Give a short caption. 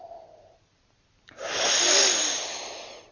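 A man's slow, deep breathing, audible in and out while he holds a forward-bend stretch. There are seven breath sounds in turn, alternating between a duller breath and a brighter, hissier one, with short pauses between them.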